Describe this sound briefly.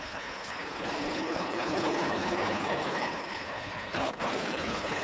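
Big wheeled tractor's diesel engine revving hard in repeated surges, with a high whine that rises and falls with the revs, as the tractor works in deep mud.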